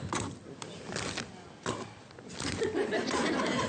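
Metal kitchen tongs clicking and a plastic zip bag rustling as raw chicken thighs are dropped into it: a few short, sharp clicks early, then a softer, longer rustle in the second half.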